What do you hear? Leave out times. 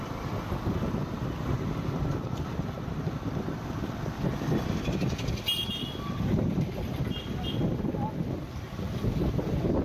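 Wind buffeting the microphone outdoors: a low rumble that keeps rising and falling over wet-weather street ambience.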